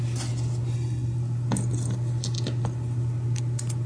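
Light metallic clicks and clinks as a key is handled and slid into the brass plug of an American 1100 padlock, over a steady low hum.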